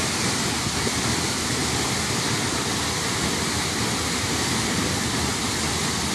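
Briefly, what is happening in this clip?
Waterfall plunging from a cliff into a shallow pool: a steady rush of falling and churning water.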